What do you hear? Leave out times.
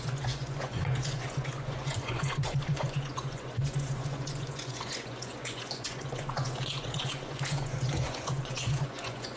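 Close-miked wet eating sounds: fingers squishing and mixing rice with curry, lip smacks and chewing, as a string of small wet clicks and smacks. A steady low hum runs underneath.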